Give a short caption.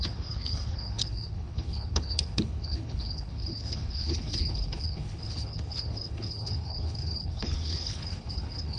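Insects chirping in a steady, regular, high-pitched pulse over a low background rumble, with a few light clicks of metal as a bolt is screwed through the mower's handle bracket.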